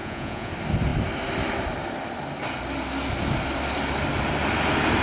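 Diesel engine of a Lanka Ashok Leyland bus running, growing steadily louder from about halfway through as the bus pulls away.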